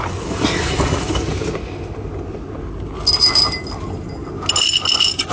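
A metal bin and its lid clinking and scraping against each other, with a short burst of metallic ringing about two and a half seconds in and a longer one near the end, after a rustle of handling at the start.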